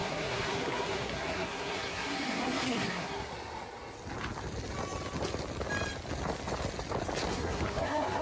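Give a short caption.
An express train hauled by an electric locomotive passes close alongside on the next track.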